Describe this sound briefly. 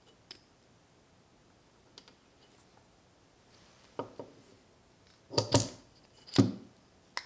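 Scattered faint clicks and taps of a brushless motor and a machined metal motor mount being handled and fitted together on a wooden bench.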